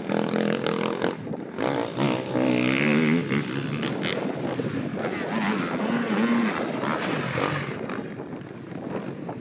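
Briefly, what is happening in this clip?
Enduro dirt bike engines revving hard as several bikes ride past one after another, the pitch climbing and dropping again and again as the riders open and close the throttle.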